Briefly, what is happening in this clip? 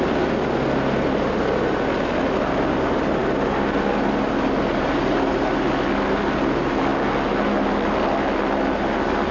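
Light helicopter running steadily as it flies in and comes down to land, with its steady rotor and engine noise.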